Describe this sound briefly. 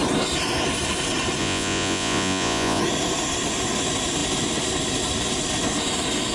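Oxy-acetylene torch flame hissing steadily as it heats the brazed copper joints of a heat pump reversing valve to unsweat the old valve.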